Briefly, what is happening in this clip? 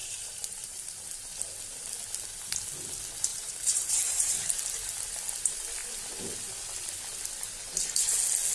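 Pakora batter of gram flour, potato and onion deep-frying in hot oil in an iron kadhai: a steady high sizzle with fine crackling.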